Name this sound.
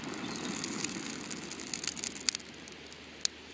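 fire starter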